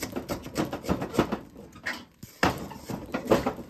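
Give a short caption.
Wooden spatula scraping and turning fried rice in a wok, in irregular bursts of scrapes and knocks.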